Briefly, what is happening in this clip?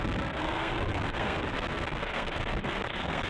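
Snowmobile under way on a trail: the engine running, with heavy wind rushing over the microphone. The recording is very loud and distorted.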